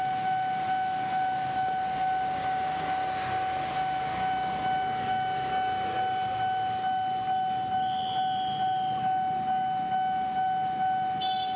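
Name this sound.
level-crossing alarm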